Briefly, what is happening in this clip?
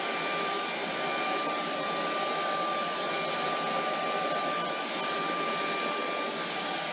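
Small handheld hair dryer running steadily, with a constant high whine over its rushing air, blowing wet acrylic paint across a canvas to move and spread it.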